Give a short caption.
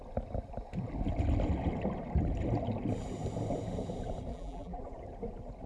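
Scuba diver breathing through a regulator, heard underwater.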